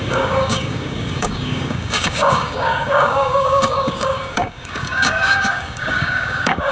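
Meat cleaver chopping through a whole eel onto a wooden cutting board: three sharp chops, a couple of seconds apart.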